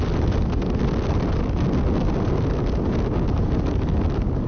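Wind buffeting the microphone of a moving motorcycle, a loud steady rumble.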